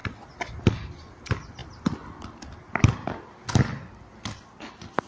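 A football being played on tarmac: a series of sharp thuds about once or twice a second as the ball is struck and bounces, the loudest about three seconds in.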